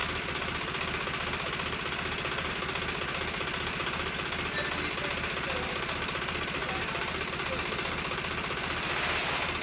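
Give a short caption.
Swaraj 735 FE tractor's three-cylinder diesel engine idling steadily after its full engine rebuild.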